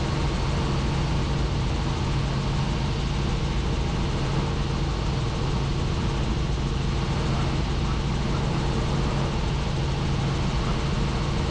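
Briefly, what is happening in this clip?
Helicopter running steadily: a constant low engine-and-rotor hum under a broad rushing noise.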